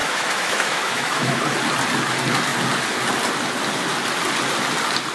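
Hailstorm: hail and rain falling steadily, a dense even hiss with scattered sharp ticks of stones striking surfaces.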